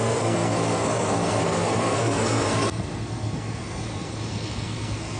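Aircraft engines running with a steady drone, a deep hum under a faint high whine; the level drops suddenly about two and a half seconds in.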